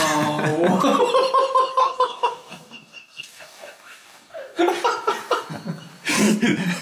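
Hearty human laughter, coming in rapid pulses, in two bouts with a short lull about halfway through.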